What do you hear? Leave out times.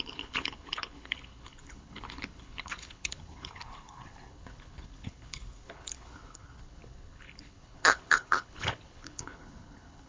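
Close-miked chewing and wet mouth sounds of someone eating raw sweet shrimp with sea cucumber intestines.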